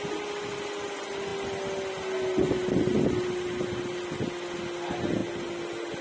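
Nissan SUV engine idling soon after a morning start, a steady hum that sinks slightly in pitch, with faint irregular ticks. The louder start-up engine noise is settling as the engine oil reaches all the parts.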